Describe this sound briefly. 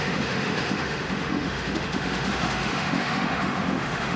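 Evinrude Sportwin twin-cylinder two-stroke outboard motor running loud and steady in a test barrel, its propeller churning the water.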